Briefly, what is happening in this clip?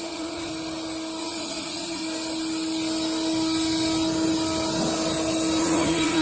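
Bauer 20V cordless electric leaf blower running steadily while blowing snow: a constant high motor whine over a rush of air.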